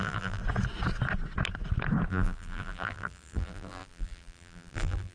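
A quick run of knocks and clatter close to the microphone in a canoe, then one more sharp knock about five seconds in, over a steady low wind rumble.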